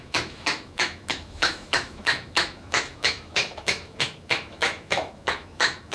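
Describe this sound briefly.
Percussion massage.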